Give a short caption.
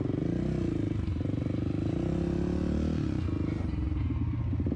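Honda CRF250F's single-cylinder four-stroke engine running at low speed as the bike rolls slowly along, its revs rising and falling with small throttle changes.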